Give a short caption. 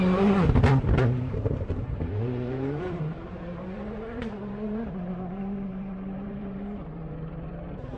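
Rally car at full throttle on a gravel stage.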